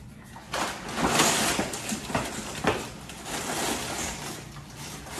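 Sock-clad feet shuffling and scuffing on a tile floor: irregular short scuffs with a few sharper knocks.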